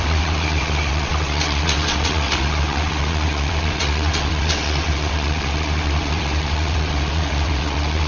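Heavy diesel engines running at low revs, a steady deep drone, with a few light clicks about one and a half seconds in. The sound drops out for a moment near the end.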